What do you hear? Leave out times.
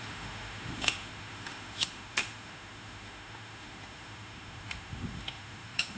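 Steel tyre levers clinking and clicking against the rim of a Gotway MTen3 hub motor as the tyre is prised off, in scattered sharp clicks.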